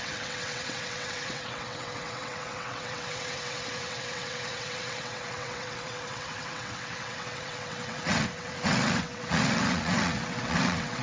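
Steady hum and hiss of the vacuum suction that drives a Lego vacuum engine, with a constant whine. About eight seconds in, a run of loud, low, uneven pulses starts.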